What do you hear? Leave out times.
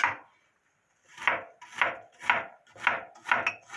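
Chef's knife chopping onion on a wooden cutting board.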